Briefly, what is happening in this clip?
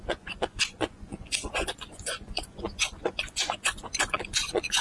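Close-miked chewing of stir-fried bamboo shoots and cured pork: a dense, irregular run of small crunches and wet mouth clicks.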